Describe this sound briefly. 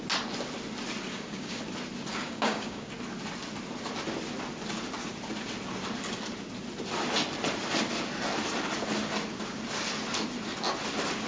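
Rain gear and mud mittens rustling as the mittens are pulled on and adjusted.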